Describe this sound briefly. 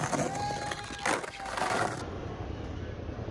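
Skateboard wheels rolling on stone paving, with several sharp clacks and knocks of the board as tricks are popped and landed.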